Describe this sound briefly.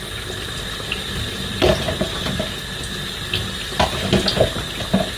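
Kitchen clatter: irregular knocks and clinks of dishes, a plastic container and utensils, over a steady hiss of water running at a kitchen sink.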